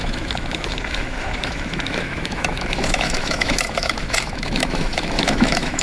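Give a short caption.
Scooter running along a rough dirt trail.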